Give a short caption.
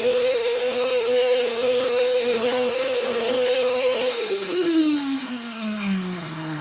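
Table saw and its attached dust extractor running with no wood in the blade, a steady whine.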